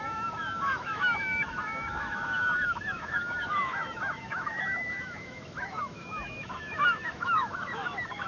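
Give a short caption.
A flock of birds calling all at once.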